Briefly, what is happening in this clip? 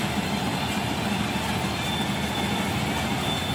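Combine harvester running steadily while working the crop: a constant, loud din of engine and threshing machinery.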